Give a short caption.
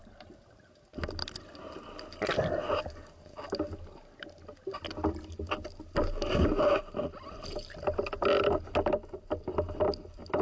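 Loud, irregular water splashing and sloshing as a spearfisher in a wetsuit enters the sea from a breakwater and moves through the water.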